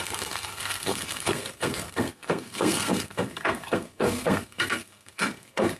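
Irregular light knocks and clicks, a few a second, as small round cakes are picked out of a dimpled cake pan and handled; the knocks grow louder in the second half.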